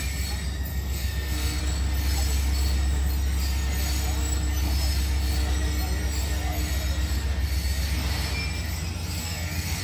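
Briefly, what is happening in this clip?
Pakistan Railways passenger coaches rolling slowly past, the wheels clicking and grinding on the rails over a steady low hum.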